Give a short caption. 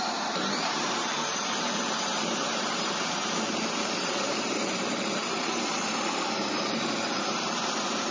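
Corded 900-watt circular saw with a 7-1/4 inch, 60-tooth Bosch blade, running at a steady loud pitch while it cuts lengthwise along a thick 2-inch wooden beam.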